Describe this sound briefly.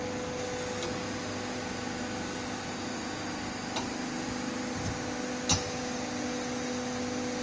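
RGPX 3160 hydraulic press brake running, its hydraulic pump motor giving a steady hum that swells and eases a little. A few sharp clicks and knocks from the machine are scattered through it.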